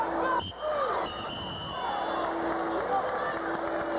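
Spectators in a gym crowd shouting and calling out during a wrestling match, with many voices overlapping.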